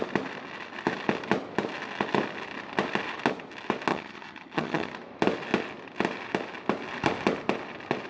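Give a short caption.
Fireworks display.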